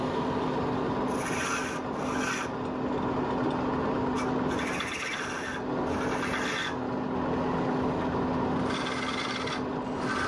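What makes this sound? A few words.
wood lathe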